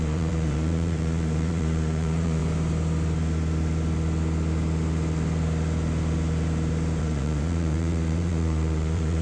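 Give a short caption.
Piper PA-38 Tomahawk's four-cylinder Lycoming engine and propeller heard from inside the cabin, running at steady power in a constant, even drone as the plane climbs out after a touch-and-go.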